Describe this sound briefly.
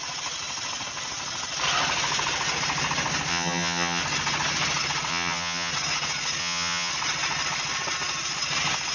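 Homemade band sawmill running and ripping a log of jowar (Siamese cassia) wood lengthwise.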